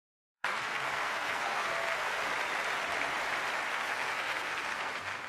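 Applause, starting abruptly less than half a second in, holding steady and easing slightly just before it cuts off.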